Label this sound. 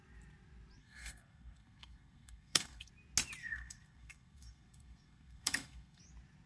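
bolo knife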